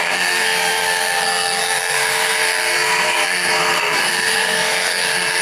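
Cordless electric hair clipper running steadily with a buzzing hum as it trims thick angora rabbit wool, its tone shifting slightly a few times as the blades work through the wool.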